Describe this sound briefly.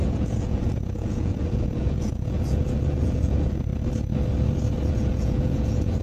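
Steady road and engine noise of a car driving at speed: a low rumble with a faint constant hum.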